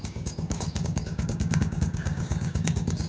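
The fleshy outer edge of a hand slapping repeatedly on a stone ledge in knife-hand strikes, a quick, even series of many slaps a second, to toughen the striking edge of the hand.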